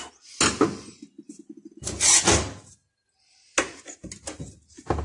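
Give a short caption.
Clicks, knocks and light clatter of a screwdriver and small chainsaw parts being handled on a steel workbench while a chainsaw is taken apart to change its anti-vibration mounts.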